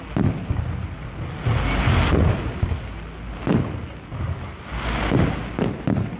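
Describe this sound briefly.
Aerial fireworks going off.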